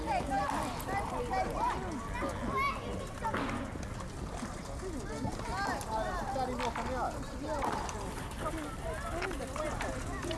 Viaduct Pond, Hampstead, London - Frozen Pond
Hampstead Heath frozen pond, kids playing with the ice, breaking ice, ice sounds, pulling a dog from the water
England, United Kingdom